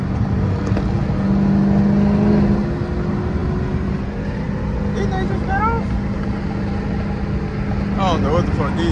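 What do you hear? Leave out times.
Car engine cruising at highway speed, heard from inside the cabin as a steady drone with tyre and road noise.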